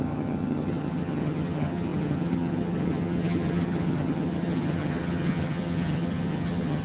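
Stadtbahn light-rail train arriving at an underground station platform: a steady low rumble that grows louder over the first couple of seconds as the train approaches, then holds as it runs in past the platform.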